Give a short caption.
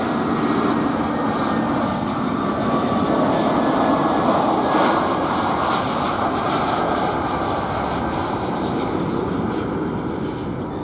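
Airbus A320 jet engines on landing approach.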